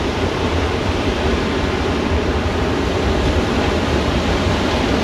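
Ocean surf breaking offshore and washing up the sand: a steady rushing noise with a deep, even rumble underneath.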